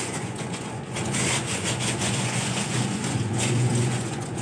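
Thin plastic gloves crinkling and rustling as they are handled and pulled onto the hands, with a steady low hum underneath.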